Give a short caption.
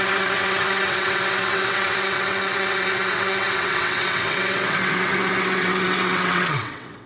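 Electric countertop blender running loud and steady, pureeing sliced cucumbers into a green liquid.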